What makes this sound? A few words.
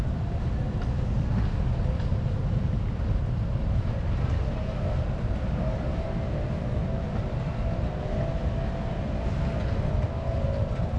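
wind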